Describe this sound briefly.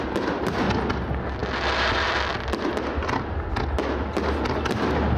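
Fireworks display: aerial shells bursting in quick succession, many sharp bangs over a continuous rumble.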